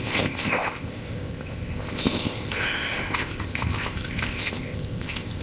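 Hands groping through shallow muddy water, giving small splashes, sloshes and trickles at irregular moments.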